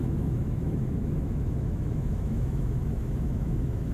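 Hot air balloon's propane burner firing: a loud, steady roar that starts suddenly and keeps going.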